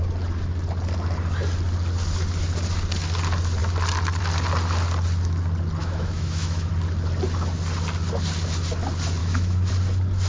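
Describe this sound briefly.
Small skiff on choppy water with wind on the microphone, and scattered knocks and rustles as a fish is packed into an ice-filled cooler.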